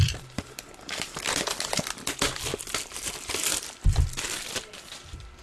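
A shrink-wrapped cardboard hobby box of baseball cards being unwrapped and torn open by hand, with the plastic wrap crinkling and tearing in a run of sharp crackles. Low thumps of the box being handled against the table come near the start and again about four seconds in.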